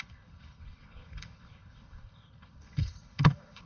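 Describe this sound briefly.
Handling noises on a bass boat's deck.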